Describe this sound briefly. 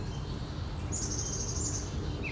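A chorus of many songbirds singing and calling at once, with short overlapping chirps and trills throughout, over a faint steady low rumble of background noise.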